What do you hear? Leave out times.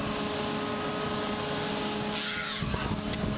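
Steady loud rush of air on the microphone mixed with the constant hum of the Zulu wheel ride's machinery as it spins with the rider aboard.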